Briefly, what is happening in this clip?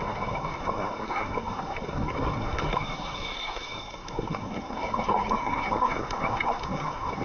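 Scuba breathing through a regulator heard underwater: a short hissing inhale.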